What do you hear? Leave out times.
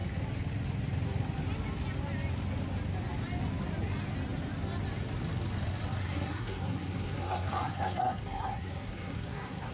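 Busy open-air market ambience: indistinct chatter of vendors and shoppers over a steady low rumble.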